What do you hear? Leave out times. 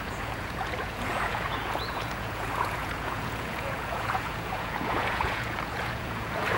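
Calm sea water lapping gently at the shoreline: a faint, steady wash with small splashes and trickles.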